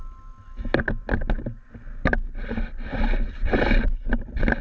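Wind rumbling on a camera held out on a boat hook, with sharp knocks and scrapes from the pole being handled, and bursts of water rushing past the sailboat's hull near the middle.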